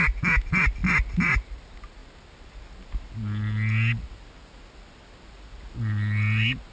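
Duck call blown in a run of five quick quacks that fall in pitch, then two long drawn-out quacks, each about a second, a couple of seconds apart.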